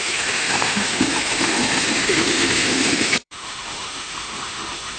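Steady rush of flowing river water. It cuts off abruptly about three and a half seconds in and comes back quieter.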